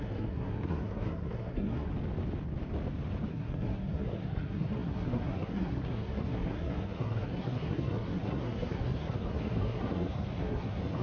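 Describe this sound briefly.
Twin-turbo Nissan 350Z driving at speed, its engine's steady drone under heavy wind noise buffeting the microphone.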